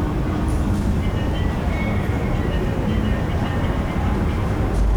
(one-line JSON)
{"title": "Köln, Hans-Böckler-Platz", "date": "2011-09-20 22:25:00", "description": "night ambience, pedestrians, bikers, cars and trains", "latitude": "50.94", "longitude": "6.93", "altitude": "54", "timezone": "Europe/Berlin"}